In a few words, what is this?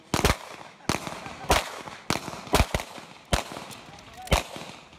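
pistol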